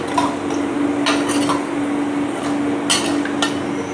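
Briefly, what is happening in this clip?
Metal spoon clinking and scraping against an earthenware cooking pot while stirring mutton in water, about seven sharp clinks with the first the loudest, over a steady low hum.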